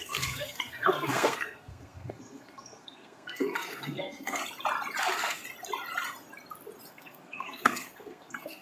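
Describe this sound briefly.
River water splashing and sloshing in irregular splashes, now louder, now softer.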